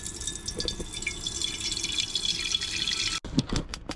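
Water running steadily from a faucet into a container. It cuts off abruptly about three and a half seconds in, followed by several sharp clicks and knocks near the end.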